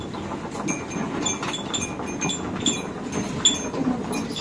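Small bells tinkling faintly and irregularly, a light ting about twice a second.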